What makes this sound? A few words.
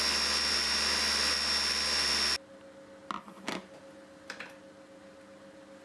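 blender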